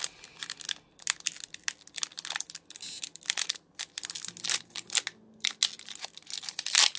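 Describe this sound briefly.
Foil Pokémon booster pack wrapper crinkling and being torn open, a rapid irregular run of sharp crackles.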